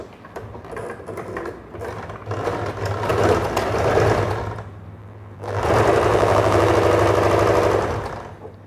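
Janome Allure electric sewing machine stitching a seam. It starts in short, uneven bursts that build up, pauses briefly, then runs steadily for about three seconds and stops near the end.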